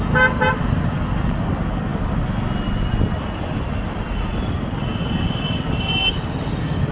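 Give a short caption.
Road traffic with a steady low engine rumble.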